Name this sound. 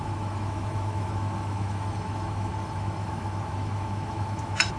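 machine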